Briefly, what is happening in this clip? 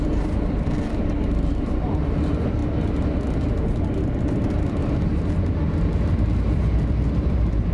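Inside a Scania N250UD Enviro 400 MMC double-decker bus on the move: the engine and ZF automatic gearbox run under the steady noise of the air-conditioning unit, which largely covers the engine.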